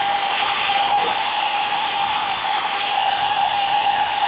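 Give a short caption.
Hair dryer running steadily: a constant whine over the rush of blown air.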